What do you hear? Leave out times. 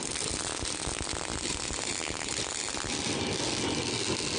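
Electric arc welding on steel plate: the arc crackles and sizzles steadily, with a dense run of fine pops.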